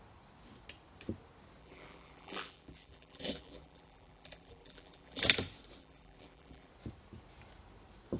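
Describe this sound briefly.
Scattered clicks, taps and short scrapes of a plastic runner being fitted and slid along the metal rail of a Peugeot 607 electric window regulator.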